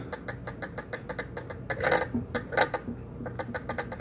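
Metal pinion and spur gear teeth clicking lightly as the spur is rocked back and forth in a rapid, uneven series of small clicks. The slight click is the gear backlash being checked by ear, a sign of a proper, not-too-tight mesh.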